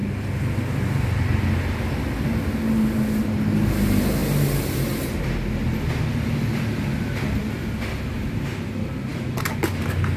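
A steady low rumble of a running engine or road traffic, with a brief hiss about three and a half seconds in and a couple of faint clicks near the end.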